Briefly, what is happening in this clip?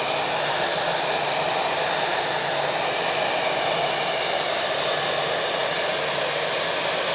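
Handheld hair dryer blowing steadily on a man's hair.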